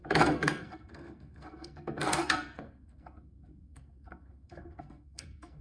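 Thin plastic bottles crackling and scraping as one cut bottle is pushed into the other: two loud crinkling scrapes, about half a second in and about two seconds in, then light clicks and taps of the plastic being handled.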